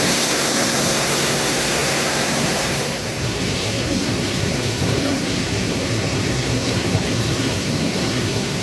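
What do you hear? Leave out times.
Waterfalls and cascades of a rocky mountain stream rushing steadily over rock.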